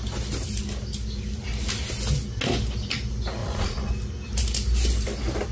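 A few light taps and clicks over a steady low hum, with one sharp knock a little before the middle.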